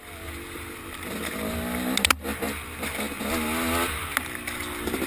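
Off-road vehicle engine revving up and easing off several times on a trail ride. Sharp knocks come twice a little after two seconds, once past four seconds and twice near the end.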